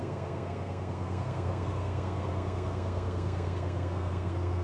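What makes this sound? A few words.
truck engine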